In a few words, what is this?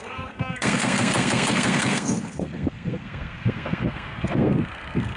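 machine gun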